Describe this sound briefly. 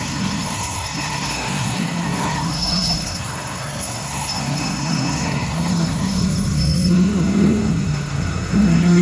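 Smittybilt X2O electric winch whining under load, its pitch wavering as the pull varies. Under it a vehicle engine runs, its revs rising and falling.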